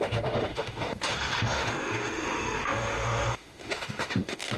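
Die-cutting and embossing machine pressing a plastic embossing folder through its rollers: a steady run of about two seconds with a thin high whine, starting about a second in and cutting off suddenly. Light clicks and taps of the plastic folder being handled before and after.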